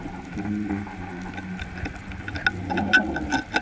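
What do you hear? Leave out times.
Underwater sound at a baited bottom-fishing rig.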